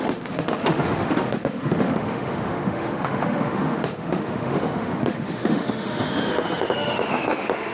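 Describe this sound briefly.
Aerial firework shells bursting over the sea, many sharp booms at irregular intervals, with a crowd murmuring underneath.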